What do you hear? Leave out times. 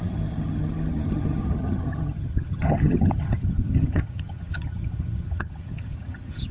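Underwater water noise and bubbling as a spearfishing diver moves through the water, recorded on a camera mounted on the speargun.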